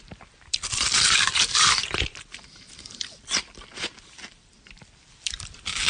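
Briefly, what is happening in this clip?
A person munching melon greedily.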